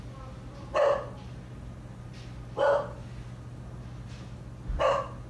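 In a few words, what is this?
dog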